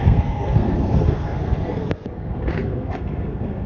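Low, uneven outdoor rumble with faint voices in the background, and one sharp click about two seconds in.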